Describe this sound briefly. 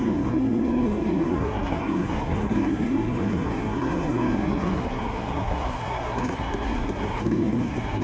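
Husqvarna TE300i single-cylinder two-stroke dirt bike engine being ridden hard, revving up and dropping back again and again as the throttle opens and closes, under a steady rushing noise.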